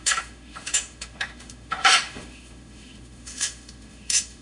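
Irregular metal clinks and taps as a steel bolt is handled and fitted by hand into a bolt hole on the transmission bell housing, the loudest about two seconds in.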